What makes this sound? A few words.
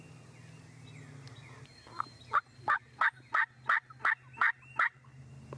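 turkey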